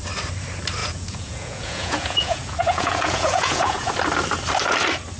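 Floor jack being pulled out from under the mower: a burst of metal rattling, clanking and squeaking starts about one and a half seconds in and stops abruptly near the end.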